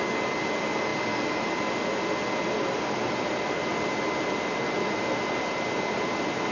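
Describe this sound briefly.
Steady whir of a stationary TRA E200-class electric locomotive's cooling blowers and equipment, with a steady high whine.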